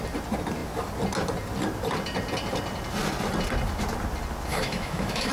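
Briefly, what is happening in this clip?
Small stainless steel moka pot being assembled by hand: scattered, irregular metallic clicks and scrapes as its parts are fitted and screwed together.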